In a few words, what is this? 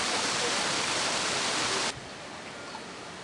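waterfall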